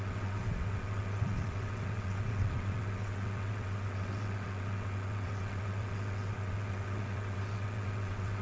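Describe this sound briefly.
Steady low room hum with a strong drone and several fixed higher tones, picked up by the webcam microphone.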